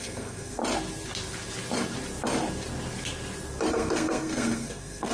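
A spatula stirring chana dal and mustard seeds frying in hot oil in a nonstick kadai, knocking and scraping against the pan several times with short ringing clinks. Under the knocks is a steady, faint sizzle of the oil as the dal browns.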